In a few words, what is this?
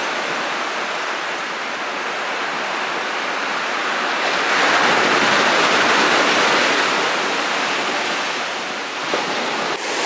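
ocean waves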